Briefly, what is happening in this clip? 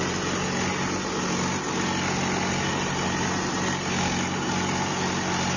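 Tractor diesel engine running steadily under load while plowing dry, hard ground, an even, unbroken engine note.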